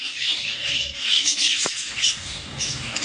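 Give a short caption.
Budgerigar chicks chirping and chittering without a break in the nest box, a dense stream of rapid high-pitched cheeps typical of chicks begging to be fed. Low rustling of movement in the nest bedding comes and goes.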